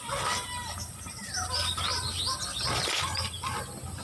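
Small birds chirping faintly in quick, short, sliding notes, with one short sharp click about three seconds in.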